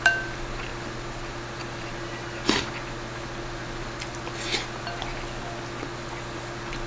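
Wooden spoon scooping and tapping in a bowl of rice and egg, with soft wet chewing sounds of eating. A few sharp taps stand out, the loudest about two and a half seconds in, over a steady low hum.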